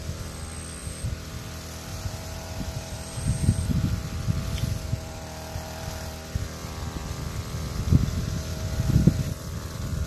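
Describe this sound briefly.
Small engine of a Blade GP 767 motorised backpack sprayer running steadily at a distance while the crop is sprayed.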